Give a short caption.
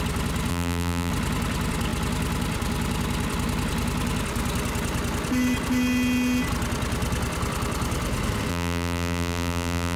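1937 Harley-Davidson Knucklehead's overhead-valve V-twin idling steadily on its first run after a frame-up restoration.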